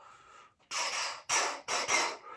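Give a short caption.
A man making short, breathy, unvoiced mouth sounds: a string of about six quick hissing puffs.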